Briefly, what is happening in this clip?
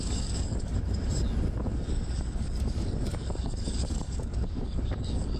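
Steady low rumble of a car driving on a paved road, heard from inside the vehicle: engine, tyre and wind noise.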